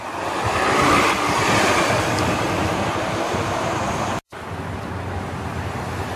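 Nova LFS Artic hybrid articulated bus, with a Cummins ISL9 diesel and Allison hybrid drive, pulling past close by. Its engine and tyres are loudest about one and a half seconds in and fade as it drives away. After a sudden cut, steady city street traffic noise.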